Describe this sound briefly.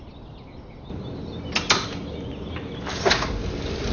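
A balcony door being opened.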